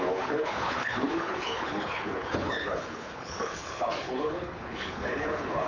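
Tram running along its track, a steady rumble inside the car, with indistinct voices of people talking throughout and a few brief high-pitched squeaks in the middle.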